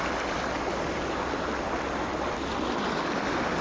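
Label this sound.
ocean waves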